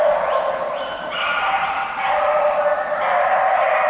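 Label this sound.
beagle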